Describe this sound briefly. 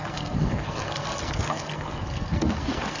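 Canoe paddle strokes in lake water, with short splashes and drips off the blade, over wind on the microphone.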